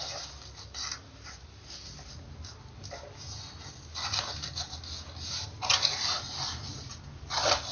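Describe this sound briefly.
Newborn blue pit bull puppies nursing at the mother dog.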